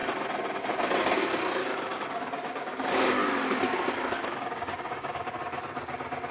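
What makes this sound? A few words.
motorcycle engine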